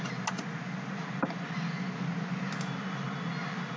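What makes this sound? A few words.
computer clicks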